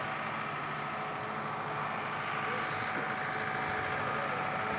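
Steady outdoor background noise with a faint constant hum, like a distant engine.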